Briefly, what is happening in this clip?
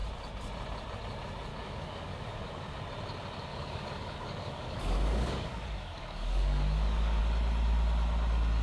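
Sterling LT8500 plow truck's diesel engine running.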